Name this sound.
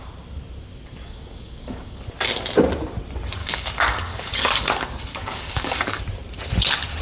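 footsteps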